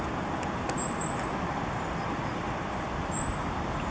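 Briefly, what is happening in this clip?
Steady hum of road traffic.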